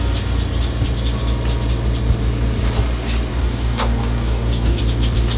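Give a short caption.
Fine paintbrush scratching lightly on canvas, with scattered small ticks, over a steady low hum.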